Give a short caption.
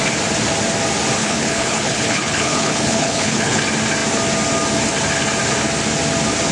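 Seven Chefs ECD-202 commercial onion slicing machine running steadily, an unbroken machine drone with a constant hum.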